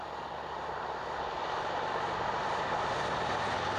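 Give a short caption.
A pair of British Rail Class 37 diesel-electric locomotives, English Electric V12 engines working under power, approaching and passing with a freight train.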